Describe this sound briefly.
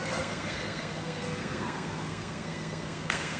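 Badminton hall ambience between points: a steady low hum with a few scattered sharp knocks.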